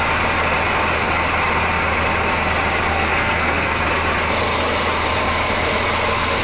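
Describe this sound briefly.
Borewell drilling rig running steadily at 6.5-inch bore drilling: a loud, even machine noise with a constant low hum.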